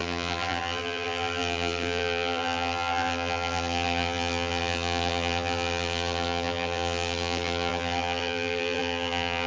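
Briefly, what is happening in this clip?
Backpack petrol brush cutter running steadily at high speed while cutting through wet grass with its metal blade. The engine's pitch sags briefly a few times under load.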